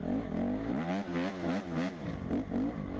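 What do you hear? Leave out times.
Honda CRF250 dirt bike's single-cylinder four-stroke engine running under load while being ridden, its revs rising and falling again and again as the throttle is worked.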